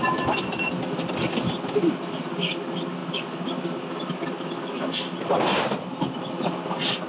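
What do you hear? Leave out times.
Hydraulic forging press at work on a hot steel ring: a steady machine hum with irregular metal clanks and knocks throughout.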